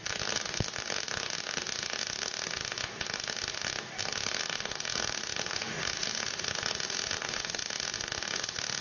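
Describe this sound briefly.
MIG welder arc plug-welding (puddle-welding) a steel car bulkhead panel: a steady crackling sizzle, with a few short breaks between welds.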